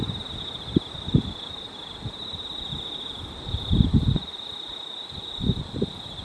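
A steady, high insect trill, like crickets chirring, with irregular low gusts of wind buffeting the microphone; the strongest gust comes about three and a half seconds in.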